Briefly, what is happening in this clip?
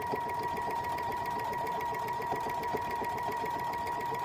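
Domestic electric sewing machine running continuously at a steady speed, sewing rows of topstitching through a folded fleece flange, with a steady whine.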